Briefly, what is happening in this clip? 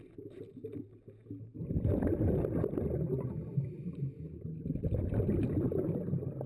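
Scuba diver's exhaled bubbles rumbling out of the regulator, heard underwater.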